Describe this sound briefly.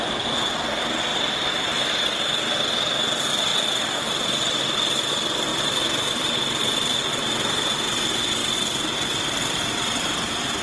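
A consist of diesel locomotives led by the ET23DM rebuild CSXT 1726 rolling past at close range.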